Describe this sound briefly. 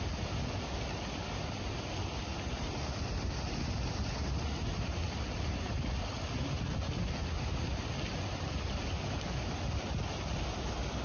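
Running water splashing, a steady rushing noise.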